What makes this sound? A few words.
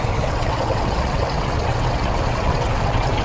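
running water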